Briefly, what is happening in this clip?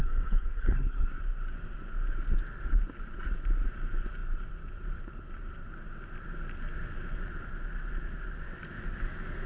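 Wind buffeting the camera microphone and tyres rumbling over a dirt singletrack on a mountain bike descent.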